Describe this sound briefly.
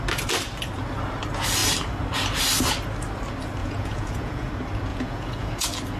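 Chopsticks clicking and scraping against a ceramic rice bowl again and again, with close-up chewing of rice and meat between the clicks.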